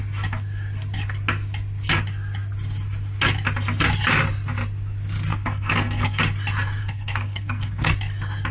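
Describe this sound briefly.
Nylon mesh netting rustling and rubbing as it is worked over a plastic breeder-box frame, with scattered light clicks and taps of the plastic frame against the tabletop, over a steady low hum.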